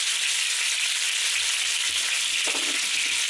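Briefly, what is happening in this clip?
Chicken pieces sizzling steadily in hot olive oil in a heavy pot as they are sealed and lightly browned, with now and then the brief scrape or knock of a spoon against the pot as pieces are turned and lifted out.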